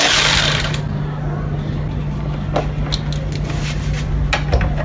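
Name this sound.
power tool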